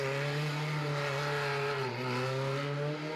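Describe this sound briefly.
Rally car engine running hard and loud up a hillclimb course, its pitch falling and rising in long sweeps as the car slows and accelerates.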